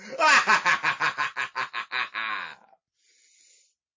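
A person's voice in a fast run of short, repeated syllables that stops about three seconds in, followed by a faint breath.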